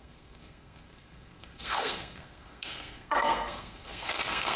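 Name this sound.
tape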